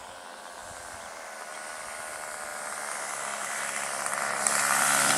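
Model airplane's small glow engine running with a steady buzzing note, growing louder as the plane flies in low toward the field.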